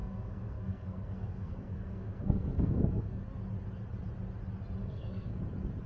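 Steady low drone of a ferry's engines, with a louder rumbling surge about two seconds in.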